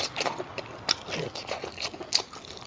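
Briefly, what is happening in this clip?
Close-miked eating: chewing and biting on a braised chicken drumstick.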